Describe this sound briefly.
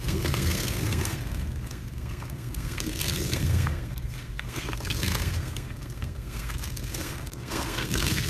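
Rubber-gloved hands squeezing and rubbing sponges packed with powdered laundry detergent: a gritty, scratchy rasp in uneven strokes with brief pauses between them.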